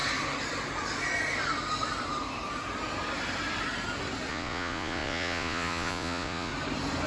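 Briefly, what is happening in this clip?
Steady din of a large pig barn.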